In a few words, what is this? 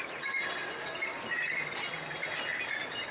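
bells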